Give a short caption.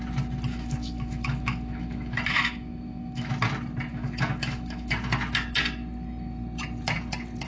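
A knife clinking and scraping against a glass baking dish as baked pasta is cut into portions, in irregular sharp clicks and taps. A steady low hum runs underneath.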